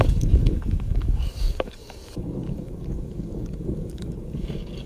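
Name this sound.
wind noise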